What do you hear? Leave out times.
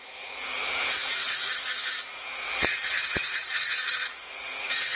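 Dremel rotary tool grinding away the small pin tabs that hold a side blade onto a diecast model car body. Its high-pitched whine runs on while the grinding noise comes and goes in repeated short bursts as the bit is pressed to the pins and eased off.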